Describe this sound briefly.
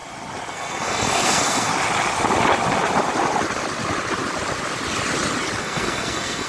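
Road traffic noise with wind on the microphone during a ride.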